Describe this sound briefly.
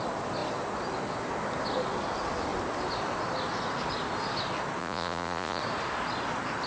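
Outdoor ambience: a steady low rush with frequent faint, high-pitched chirps from small birds.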